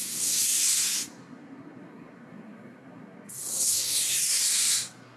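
Two homemade sugar-propellant model rocket motors firing at liftoff. Each is a loud hiss about a second and a half long that cuts off suddenly; the second starts about three seconds in.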